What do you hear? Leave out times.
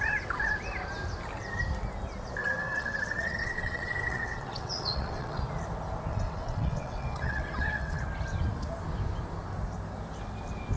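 Birds calling: a few short rising whistled calls.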